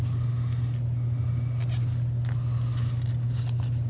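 Light crinkling and faint ticks of a paper sticker strip and washi tape being handled and peeled, over a steady low electrical hum.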